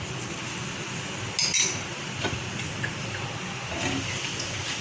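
Two quick metallic clinks of a kitchen utensil on cookware, about one and a half seconds in, over a faint steady hiss.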